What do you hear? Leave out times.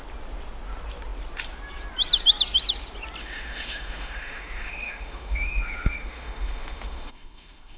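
Birds calling at dusk: bright high chirps and falling whistles over a steady high insect drone.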